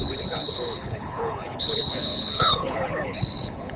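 A referee's whistle blown three times: a long steady blast already sounding as it begins, a second long blast about two seconds in, and a short one near the end, over distant spectators' voices.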